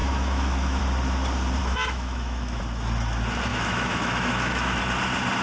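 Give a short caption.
Steady low rumble of a vehicle's engine and road noise heard from inside the cabin.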